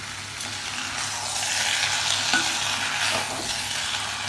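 Pieces of cooked beef, chickpeas and potato sizzling in a spiced pan as they are stirred with a spoon. The sizzling hiss grows louder about a second in.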